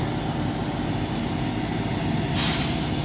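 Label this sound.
truck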